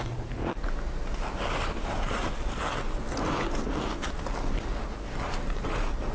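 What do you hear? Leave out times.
Close-miked biting and chewing of soft, crunchy shaved ice and freezer-frost ice: a quick run of separate crunches with each bite and chew.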